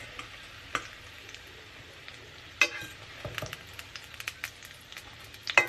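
Sardine cakes sizzling in hot olive oil in a stainless steel frying pan, a steady hiss. A metal fork clinks sharply against the pan about half a second in, more loudly about two and a half seconds in, and loudest near the end as the cakes are lifted out.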